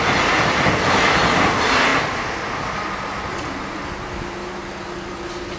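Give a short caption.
Class 800 express train approaching and passing at speed, its wheels clicking in a steady beat over the rails.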